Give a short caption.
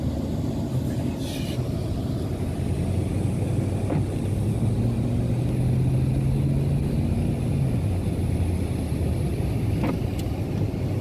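BMW's engine and tyres heard from inside the cabin while driving; the engine note rises as the car pulls away and drops back at each gear change.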